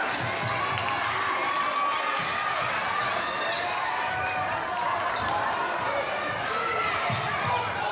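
Crowd noise and shouting in a gymnasium during a basketball game, with a basketball bouncing on the hardwood court.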